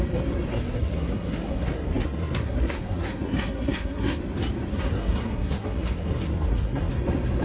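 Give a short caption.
Mixed freight train of covered hoppers and tank cars rolling past close by.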